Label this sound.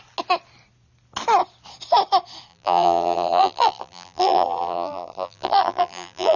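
baby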